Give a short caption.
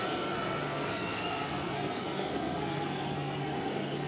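Loud soundtrack of an on-ice projection show playing over an arena PA.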